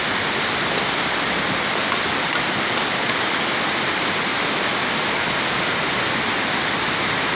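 Steady rushing of running water, like a stream flowing over stones. Two light clicks a little over one and a half seconds in.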